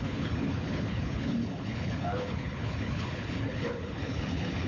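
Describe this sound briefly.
Railion covered hopper freight wagons rolling past, with a steady rumble of steel wheels on rail. Frequent short wheel squeaks and occasional clicks rise over the rumble.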